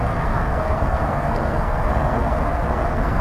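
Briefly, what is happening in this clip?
Steady outdoor background rumble with a faint even hum and no distinct events.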